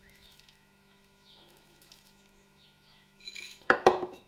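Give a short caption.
Rolled oats poured from a glass jar into a plastic bowl on a kitchen scale.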